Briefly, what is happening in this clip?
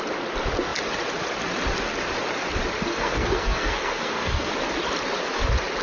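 River water running steadily over shallow gravel riffles, a continuous rushing with a few short low bumps.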